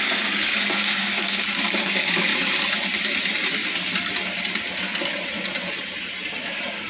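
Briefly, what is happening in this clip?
An N scale model train running on its track: the small locomotive's motor whirs steadily, with fine rapid ticking from the wheels on the rails.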